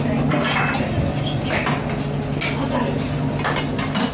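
Ceramic bowls and plates clinking as they are set down and shifted on trays, in a string of short sharp knocks, over a steady low hum.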